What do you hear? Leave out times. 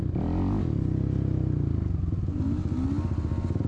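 Suzuki LTR 450 sport quad's single-cylinder four-stroke engine revving up and down over and over as it rides a rough dirt trail, with knocks and rattles from the bumps.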